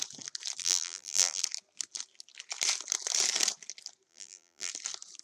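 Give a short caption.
Foil trading-card pack wrapper, a 2017 Panini Prestige jumbo pack, crinkling as it is torn open by hand.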